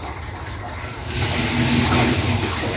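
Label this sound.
running water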